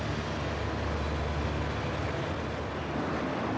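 Float glass production line machinery running, a steady mechanical rumble and hiss with a low hum.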